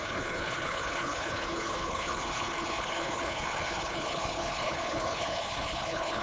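Radio-controlled model boat's small electric motor running at full throttle: a steady whine over a faint hiss.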